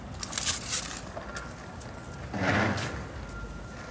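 Outdoor city-street sound while walking on a sidewalk: footsteps and scuffs, a short louder noise just past the middle, and a faint steady high tone behind.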